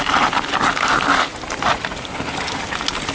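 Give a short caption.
Electric mountain bike ridden down a dirt singletrack: tyres rolling over dirt and bumps, with the bike rattling and frequent short knocks, under a steady hum.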